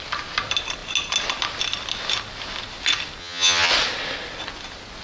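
Steel timing chain of a Mercedes M113 V8 clicking and rattling link against link as it is handled and laid over the sprockets, with one sharper click about two and a half seconds in and a short swish about a second later.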